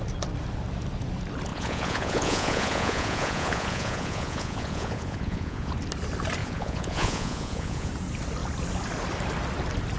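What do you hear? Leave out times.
Shoreline ambience: steady wind rumble on the microphone.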